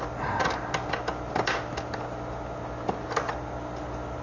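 Light, irregular plastic clicks and taps as hands handle the fittings on a Fluval FX6 canister filter, bunched in the first couple of seconds with two more a little past the middle.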